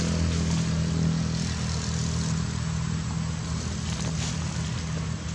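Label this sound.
engine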